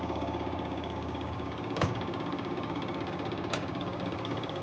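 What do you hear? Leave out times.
Hotpoint TVM570 tumble dryer running.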